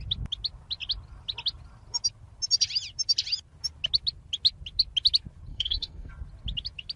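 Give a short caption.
European goldfinch singing: a long, unbroken twittering of rapid, short high notes, with a low rumble underneath.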